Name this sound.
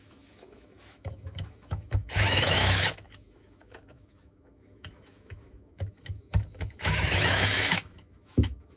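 power driver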